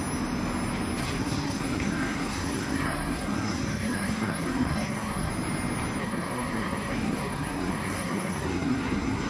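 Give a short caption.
Industrial laundry ironer running: a steady, even machine noise with a low hum and a few faint ticks.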